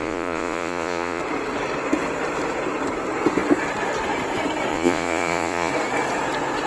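1/10-scale RC crawler on an MST CFX chassis driving over loose gravel: steady whine of its brushed 540 motor and gears, with the tyres crunching on stones and a few sharp knocks as the wheels strike rocks.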